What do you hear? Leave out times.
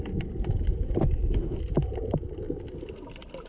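Underwater sound through an action camera's waterproof housing: muffled water movement and gurgling, with scattered sharp clicks.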